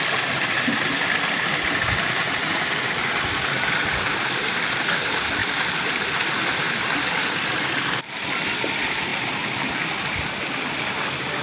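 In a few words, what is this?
fountain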